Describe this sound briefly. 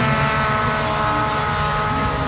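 Several high-horsepower racing snowmobile engines running hard down a drag strip.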